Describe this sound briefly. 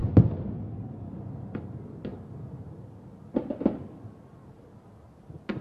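Fireworks shells and mines bursting: irregular sharp bangs, some single and some in quick clusters, each with a short rumbling tail.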